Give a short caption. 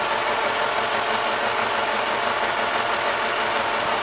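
Belt-driven wood lathe running steadily, its electric motor and V-belt humming, while a long turning chisel scrapes shavings off the spinning wood.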